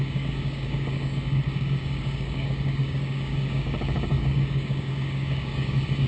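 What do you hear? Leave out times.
Robinson R44 Raven II helicopter in cruise, heard inside the cabin: the steady drone of its rotors and six-cylinder Lycoming piston engine, holding an even pitch throughout.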